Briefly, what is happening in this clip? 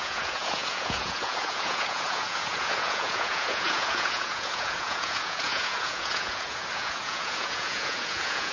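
Shallow waterfall water rushing and splashing over calcium-carbonate rock close by, a steady noise.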